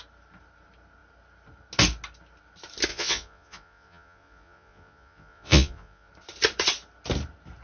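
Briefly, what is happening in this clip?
Scattered sharp clicks and taps of hand tools working on a circuit board while a capacitor is desoldered.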